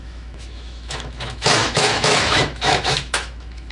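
A cordless impact driver whirs in a few short, irregular bursts, with the bit and a prying tool scraping on a stripped screw in the plasma TV's metal back cover as the screw refuses to catch its threads. A low steady hum runs underneath.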